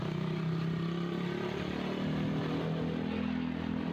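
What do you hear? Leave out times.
Motor traffic on a street: a nearby motorcycle or car engine runs steadily.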